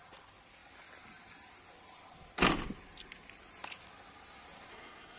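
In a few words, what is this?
car door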